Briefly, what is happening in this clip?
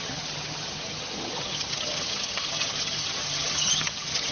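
Chopped onion, garlic and green chilies sizzling in oil in a nonstick wok, stirred with a spatula, with a few sharp taps of the spatula on the pan.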